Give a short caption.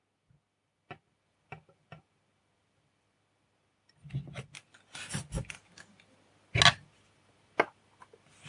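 Small clicks, taps and scrapes of tweezers, solder wire, a soldering iron and a circuit board being handled on a desk while a surface-mount capacitor is placed and soldered by hand.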